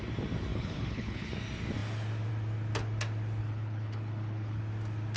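Jumbled low rumble and handling noise, then, after a cut about one and a half seconds in, a steady low machine hum with several sharp clicks in two close pairs.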